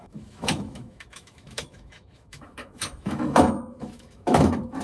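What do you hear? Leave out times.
Handling noises from setting up camp.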